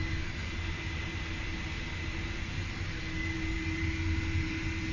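Gulfstream G450 electric auxiliary hydraulic pump running steadily: a constant hum with a low rumble and a steady whine, holding the hydraulic system at 3,000 PSI.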